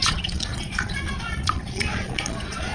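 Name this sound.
hand in liquid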